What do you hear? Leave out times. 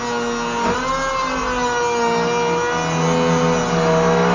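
CNC router carving wood: the Bauer trim router spindle whines steadily while the machine's motors hum in tones that shift as the gantry moves.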